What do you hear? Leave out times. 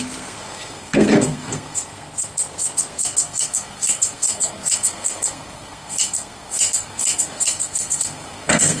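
Grooming shears snipping through a poodle's coat in quick runs of small, crisp metallic clicks, with four louder knocks in between.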